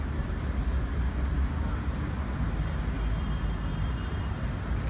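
Steady low noise of road traffic, an even rumble with no distinct events.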